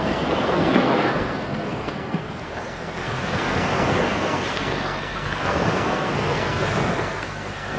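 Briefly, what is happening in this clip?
Small surf waves breaking and washing up onto a sandy beach.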